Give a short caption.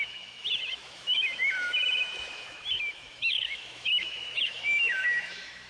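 A songbird singing phrases of clear, quickly sliding whistled notes in four bouts with short pauses between them, over a steady background hiss.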